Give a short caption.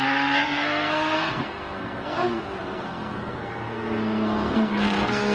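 The 1985 Bathurst-winning Jaguar XJS race car's V12 running hard through the gears. Its pitch climbs in long rises and drops back at the shifts.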